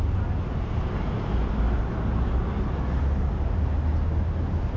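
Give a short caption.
City pedestrian-street ambience recorded while walking: a steady low rumble with indistinct voices of passers-by and no single sound standing out.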